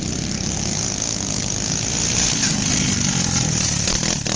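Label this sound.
go-kart engine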